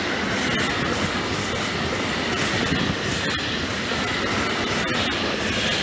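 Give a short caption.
Container freight train's loaded flat wagons rolling past close by: a steady, loud rolling noise of steel wheels on rail, with a few sharp clacks as wheelsets cross rail joints.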